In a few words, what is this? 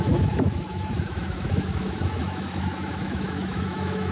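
excavator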